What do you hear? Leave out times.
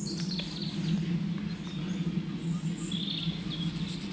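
A standing steam locomotive gives off a steady low roar of escaping steam, with small birds chirping now and then.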